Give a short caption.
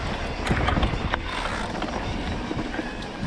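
Electric mountain bike rolling down a dirt trail: tyres on loose ground and the bike rattling.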